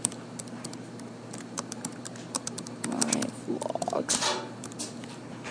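Irregular clicking of laptop keys being typed. A little past halfway come two short faint voice-like sounds.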